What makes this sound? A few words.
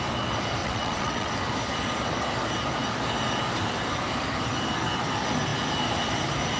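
room tone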